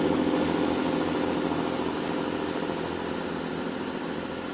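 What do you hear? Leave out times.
Class 166 Networker Turbo diesel multiple unit's underfloor diesel engines running as the train draws away, the engine hum fading steadily.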